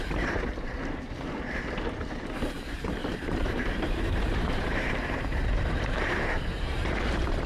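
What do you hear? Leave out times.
Mountain bike riding fast down a dirt trail: tyres rumbling over the ground and wind buffeting the microphone, with frequent short knocks and rattles from the bike over bumps.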